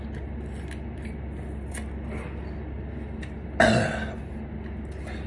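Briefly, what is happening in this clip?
Raw sugarcane being bitten and chewed, crunching and crackling as the fibres are crushed between the teeth to get the juice out.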